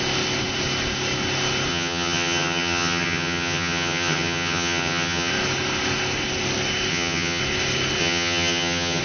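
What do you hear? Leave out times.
Outboard motor of a small boat running steadily at speed, with the rush of water along the hull.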